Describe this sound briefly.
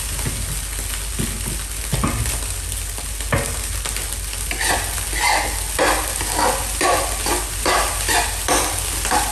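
Fried rice being stir-fried in a nonstick frying pan: a metal spatula scrapes and taps against the pan in a quick, repeated rhythm over a steady sizzle.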